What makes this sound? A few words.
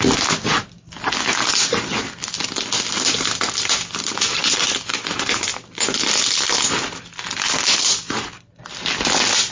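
slime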